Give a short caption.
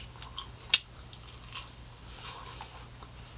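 Close-up mouth sounds of a person chewing pizza crust: soft, wet smacks and small clicks.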